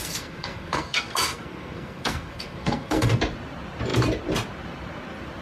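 Dishes being handled on a kitchen counter: about ten separate clinks and knocks of bowls and plates being picked up and set down, two of them heavier thuds midway.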